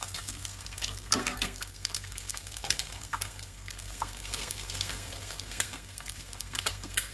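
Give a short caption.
Eggs frying in oil in a nonstick pan, a steady sizzle full of small crackling pops.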